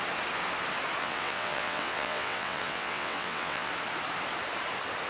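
Heavy rain falling steadily: a dense, even hiss with no breaks.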